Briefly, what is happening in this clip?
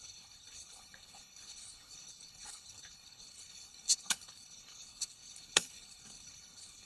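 Steady night chorus of crickets chirping.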